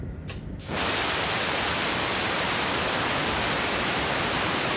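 Semi truck air brake tanks being drained through the pull-cable drain valve: a short click, then from about a second in a loud, steady hiss of compressed air rushing out.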